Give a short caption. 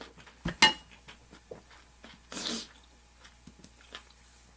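Close-up chewing of a full mouthful of rice and fried chicken: many small wet mouth clicks, with two short noisy stretches.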